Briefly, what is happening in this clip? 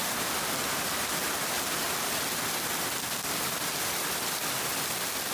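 Heavy rain pouring down steadily, an even hiss, in a downpour that has flooded the river up to the cabin.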